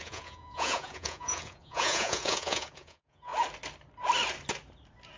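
BWINE Q111 RC tank's electric drive motors and gearboxes whining in short bursts of throttle, the pitch rising and falling with each burst, while its tracks rattle and scrabble against the logs and asphalt. There are about six bursts, with a brief pause a little after the middle.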